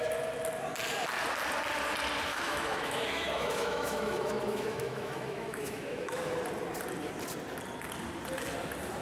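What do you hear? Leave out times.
Table tennis balls clicking against bats and the table in rallies, heard over people talking.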